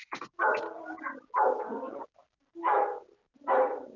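A dog barking about once a second, four barks in a row, heard over a video call.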